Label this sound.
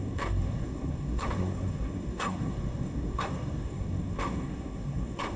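ticking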